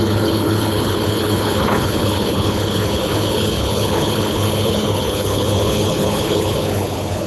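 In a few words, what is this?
excavator engine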